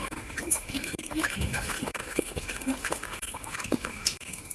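Close-miked chewing of rice and fish curry eaten by hand, heard as irregular small clicks.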